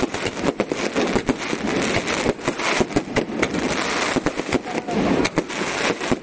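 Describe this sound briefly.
Aerial fireworks bursting in a dense, rapid barrage.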